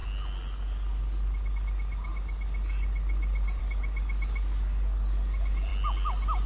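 Nocturnal forest insect chorus: steady high-pitched cricket trilling, with a rapid series of ticking chirps in the middle and again near the end. A few short falling calls come near the end.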